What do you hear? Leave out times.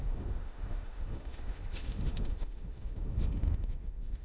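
Strong wind buffeting a chest-clipped lapel microphone, a heavy steady rumble, with the wearer's hard breathing picked up close to the mic.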